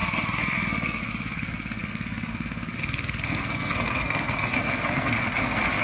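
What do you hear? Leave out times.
Small Hammerhead Torpedo kids' go-kart engine running as the kart drives on gravel pushing a plastic toy ride-on car, its level rising and falling.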